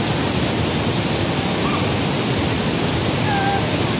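Loud, steady rush of white water: a mountain stream pouring over boulders below a waterfall.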